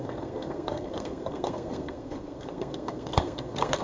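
Scattered light taps and clicks of things being handled close to the microphone, with a small cluster of them near the end.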